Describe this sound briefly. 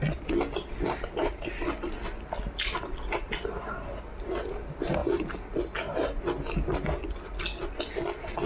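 Close-miked chewing and biting of a person eating, a dense run of short crackles and clicks.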